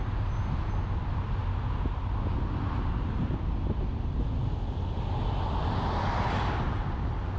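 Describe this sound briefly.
Steady road noise from a car driving along a town street: low engine and tyre rumble under a hiss of air and tarmac.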